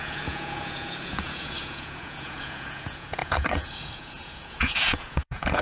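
Outdoor street sound: a steady low rumble of road traffic, then a few short knocks and rustles. It breaks off abruptly about five seconds in, where the sound changes.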